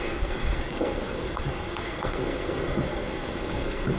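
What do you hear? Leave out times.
African elephant browsing in a thicket: scattered sharp snaps of twigs and branches breaking.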